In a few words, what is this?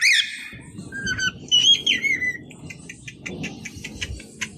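cockatiel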